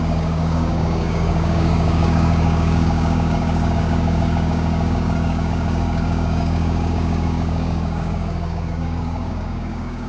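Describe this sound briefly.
Pickup truck's diesel engine running at idle just after its first start in almost three weeks, a steady engine note.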